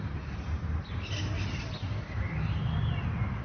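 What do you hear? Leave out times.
Small birds chirping, short high calls scattered throughout, over a steady low rumble.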